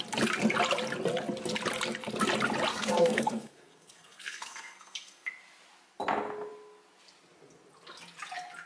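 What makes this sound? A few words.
running water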